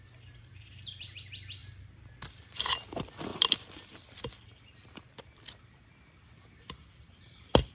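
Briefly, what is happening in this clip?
Small hatchet chopping into soil and weed roots.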